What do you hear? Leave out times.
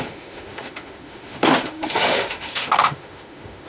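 Small plastic accessory trays and bits of a rotary-tool kit being handled: irregular clicks, knocks and short rattles.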